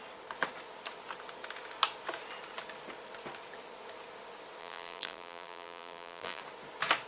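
Scattered light clicks and ticks of fingernails picking at old, stubborn sticky tape on a laptop's plastic keyboard deck, with a few sharper clicks, over a faint steady hum.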